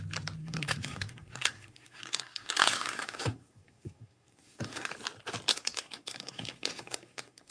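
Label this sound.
plastic wrap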